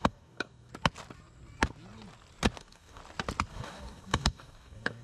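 Golok machete chopping into a large cow bone: a series of sharp, irregular blows, roughly two a second, some coming in quick pairs.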